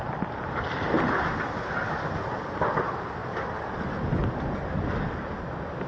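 Tropical-storm wind and driving rain, a loud steady rush buffeting the microphone, with stronger gusts about a second in and again near the middle.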